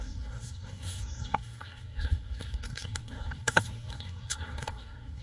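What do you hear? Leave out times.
Chickens clucking, with scattered sharp clicks and knocks.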